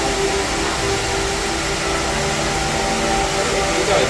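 Steady room noise: an even hum and hiss with a few faint held tones.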